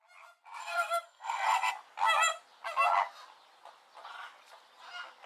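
Flamingos calling: five or six short, loud calls about every half second, loudest just before the middle, followed by fainter scattered calls.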